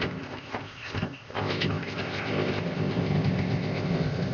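Tohatsu 9.8 two-stroke outboard starting: a few uneven knocks, then about one and a half seconds in it catches and runs steadily. It is running with the choke pushed in and the throttle opened a little, to lean out a mixture that was running too rich.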